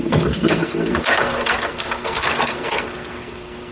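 A rapid, irregular run of small clicks and clattering from hard objects being handled, lasting about three seconds.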